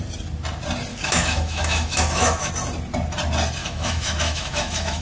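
Steel slotted spoon scraping and clinking against a metal pan as scrambled eggs are stirred and broken up, in irregular strokes with a sharp clink about a second in.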